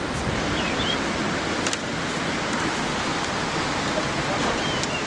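Steady rush of ocean surf breaking on the point, mixed with wind on the microphone.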